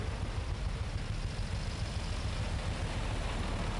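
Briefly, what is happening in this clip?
A line of vintage farm tractors driving past one after another, their engines running steadily, the sound swelling as each one passes close.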